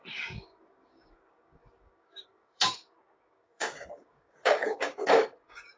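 A few short scraping and clattering sounds of bowls and utensils being handled on a granite kitchen counter. The busiest run of quick strokes comes about four and a half seconds in.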